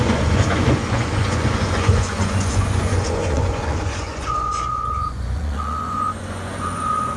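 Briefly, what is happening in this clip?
Radio-controlled Magom HRC hydraulic Liebherr L574 wheel loader working.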